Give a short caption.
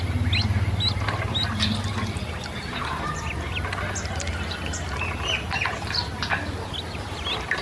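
Ducklings peeping: many short, high chirps scattered throughout.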